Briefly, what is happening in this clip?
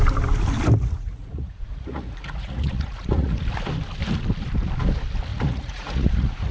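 A kayak being paddled through riffled river water: water rushing and splashing around the hull and paddle blades, swelling and fading in surges, with wind rumbling on the microphone at times.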